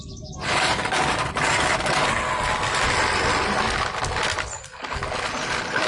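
Plastic toy dump truck pushed and handled on rough concrete: its wheels and body scrape and rattle, with a few sharp plastic knocks.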